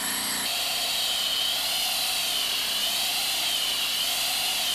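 Electric pressure washer spraying foam through its lance: a steady hiss with a wavering high whine, starting just under a second in.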